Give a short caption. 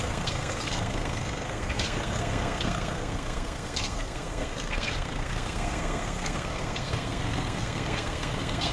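Steady mechanical running of a miniature DIY tractor driving its rotating drill drum into sand, with faint ticks scattered throughout.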